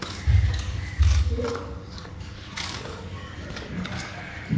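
Scissors snipping through paper in short separate cuts, with a couple of dull low thumps from handling in the first second and a half.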